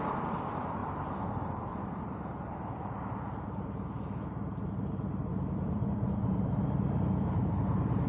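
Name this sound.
motorcycle exhaust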